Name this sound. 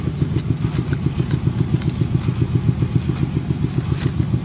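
engine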